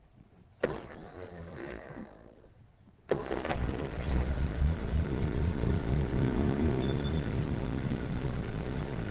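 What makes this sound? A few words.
car engine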